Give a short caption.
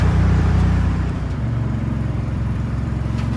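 Arc welding on the bus's rusted steel underbody: crackling.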